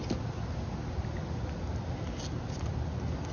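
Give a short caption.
Stick of butter being unwrapped from its paper wrapper: a few faint crinkles and light ticks, over a steady low background rumble.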